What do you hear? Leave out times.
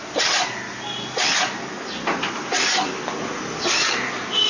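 A cat eating rice close to the microphone.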